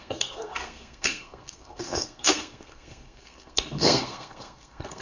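Eating sounds at a dinner table: spoons clinking and scraping on plates, with short noisy mouth sounds, at irregular moments and loudest about halfway through.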